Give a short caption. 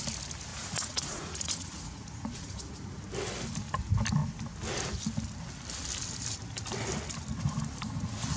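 A dog digging at a hole in grassy ground.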